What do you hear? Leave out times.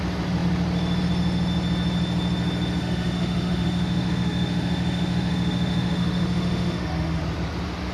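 6.7 L Cummins diesel idling.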